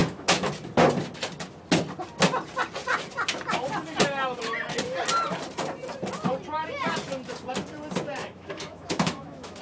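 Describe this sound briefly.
Repeated sharp thumps and slaps of a large mahi-mahi (dolphinfish) thrashing on a boat deck, mixed with people's excited voices.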